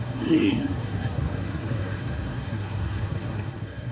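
Chicken broth simmering and bubbling in a clay tajine, a steady soft bubbling hiss over a low steady hum.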